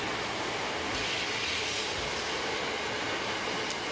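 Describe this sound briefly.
Hankyu Kyoto Line train running past close by: a steady, loud rush of wheels on rail, with a couple of faint clicks.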